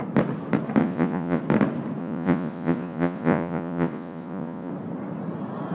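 Aerial firework shells bursting in a rapid, irregular string of sharp bangs, about four a second. The bangs thin out about four seconds in, leaving a steadier crackling noise.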